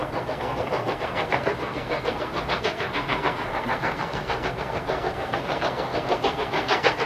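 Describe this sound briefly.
K-36 2-8-2 narrow-gauge steam locomotive working a train, its exhaust beating in a quick, steady rhythm.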